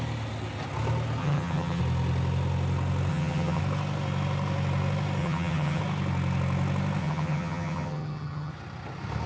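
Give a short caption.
JCB 3DX backhoe loader's diesel engine working under load as the loader scoops earth and raises its bucket, its note stepping up and down repeatedly.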